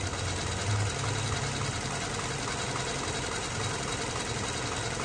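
Lexus ES330's 3.3-litre V6 idling steadily under the open hood, with the headlights, stereo and air conditioning just switched on.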